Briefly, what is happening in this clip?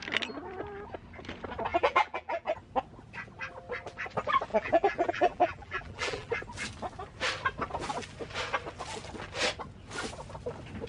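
A flock of hens clucking and calling as they crowd in for feed.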